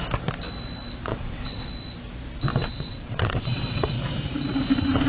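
Cuisinart TOB-200 convection toaster oven beeping at the end of its cooking cycle: five high beeps of about half a second each, about one a second. A couple of knocks sound between them.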